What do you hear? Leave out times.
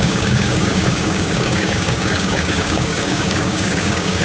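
A bathtub faucet running steadily, its stream pouring through a wire-mesh strainer and splashing into a tub filling with bubble-bath foam.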